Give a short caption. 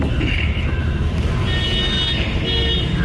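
Steady rumble of road traffic.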